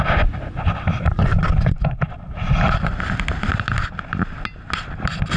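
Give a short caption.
Handling noise from a handheld camera being swung about: irregular knocks, scrapes and rustling over an uneven low rumble.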